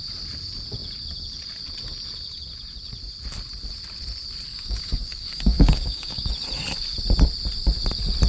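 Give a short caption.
Crickets chirring in a steady high continuous trill.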